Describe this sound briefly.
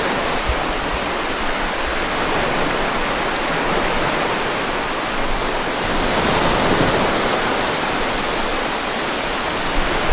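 Small waves breaking and washing up a sandy shore: a steady hiss of surf that swells and eases as each wave comes in and draws back.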